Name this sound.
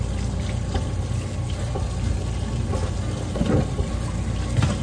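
water tap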